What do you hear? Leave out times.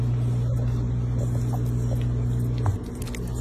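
Kitchen knife cutting raw rabbit meat off the carcass.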